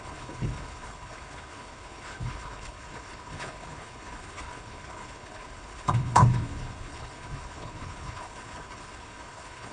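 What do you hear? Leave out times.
Hammer driving a candle-wax-coated nail into a hardwood beam.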